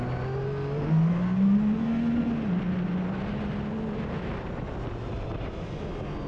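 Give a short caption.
Yamaha YXZ1000R side-by-side's three-cylinder engine revving up and down as it is driven on a dirt track.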